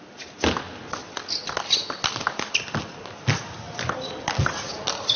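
Table tennis rally: starting about half a second in, the ball clicks rapidly back and forth off the bats and table. Players' shoes squeak briefly on the court floor and their feet thud.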